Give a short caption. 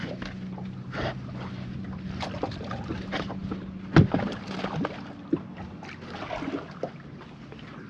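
A hooked smallmouth bass thrashing and splashing at the surface as it is played to the boat and landed: a run of irregular sharp splashes and knocks.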